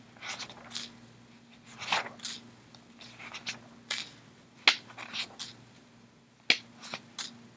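Pages of a book being turned and handled, short soft papery rustles with a few sharp clicks, the loudest about four and a half and six and a half seconds in, over a faint steady hum.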